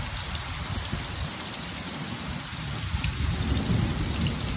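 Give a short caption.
Steady rain falling with thunder rumbling low.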